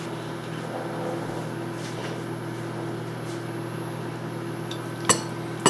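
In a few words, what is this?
cookware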